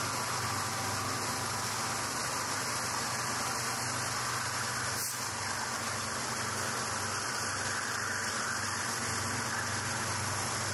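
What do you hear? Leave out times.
Freight cars of a mixed train (covered hoppers, an autorack, boxcars) rolling past: a steady rumble and rattle of steel wheels on rail with a regular beat, and a few sharp clicks.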